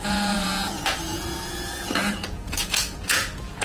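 Polaroid Lab instant printer's motor whirring briefly as it drives an exposed instant film out through its rollers, then a lower steady hum and several sharp mechanical clicks.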